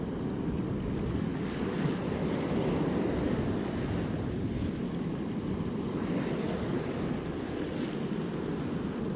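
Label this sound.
surf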